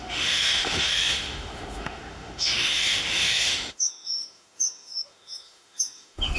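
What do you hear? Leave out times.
Several bird calls cut one after another: a crested myna's harsh calls.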